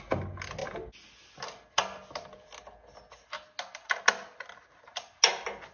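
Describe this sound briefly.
Irregular metallic clicks and light clanks of hand tools and small engine parts being worked while a bolt is taken out of a small generator engine.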